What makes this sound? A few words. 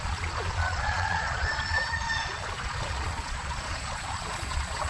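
rooster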